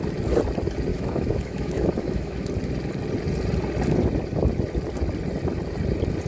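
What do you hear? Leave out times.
Boat motor running steadily at trolling speed, with wind rumbling on the microphone and a few brief gusts of hiss.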